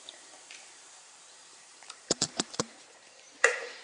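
A quick run of about five sharp clicks a little past halfway, then one louder knock near the end: a plastic shaker cup and drink cans being handled on a kitchen counter.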